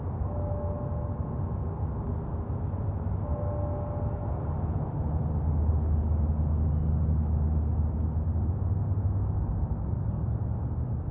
Rose Garden, Allentown, PA, USA - Bells in between Parkway and Chew along Ott
This recording was recorded around 9:00 AM. There was a lot of automobile traffic and I recorded it with a Sony.
5 December 2014